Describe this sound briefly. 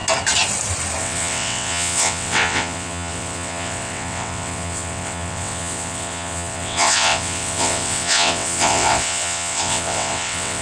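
Metal spatula stirring beetroot in a kadai, scraping and knocking against the pan over a steady sizzle of frying.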